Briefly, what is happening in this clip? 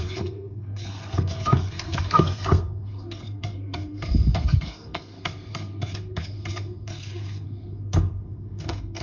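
Wire balloon whisk beating a milk-pudding mixture as it cooks in a stainless steel saucepan, its wires scraping and clicking rapidly against the pan's sides and bottom, with a steady low hum underneath.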